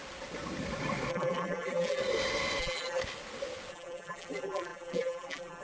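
Underwater sound picked up through a dive camera's housing: a steady hum, with a short whistling tone from about one and a half to two and a half seconds in and two sharp clicks, one about a second in and one near the end.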